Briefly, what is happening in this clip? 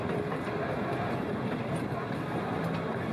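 Theme-park panorama train running, heard from its open-sided passenger car: a steady rumble of wheels on the track with scattered clicks.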